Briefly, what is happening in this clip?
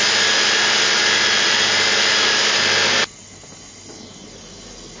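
Light rubbing and handling noises.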